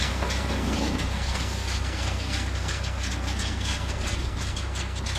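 Tractor engine running steadily while it pulls a side-delivery bar hay rake through cut alfalfa, with a fast, even clatter from the rake's reel and drive over the engine's low drone.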